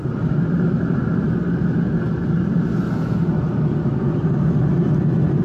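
Steady loud machine hum and rumble, with a fainter higher whine above it.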